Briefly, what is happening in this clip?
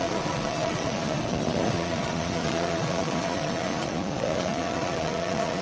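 Yaselan direct-to-fabric sublimation printer running.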